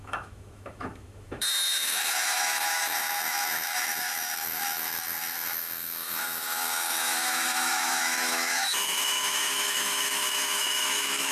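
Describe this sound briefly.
A milling machine's face mill cutting across a mild steel block.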